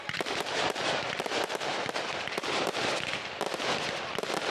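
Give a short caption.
Aerial fireworks display: a dense, continuous run of bangs and crackles as shells burst overhead.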